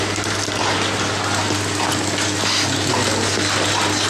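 Computer-room ambience: a steady low hum with scattered light clicks of keyboards and mice.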